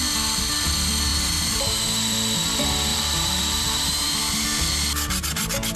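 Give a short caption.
Cordless drill spinning a wire wheel brush against the steel of a cracked trailer crane mount, scrubbing off rust and paint with a steady motor whine.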